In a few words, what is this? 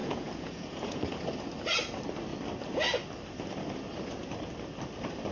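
hornbill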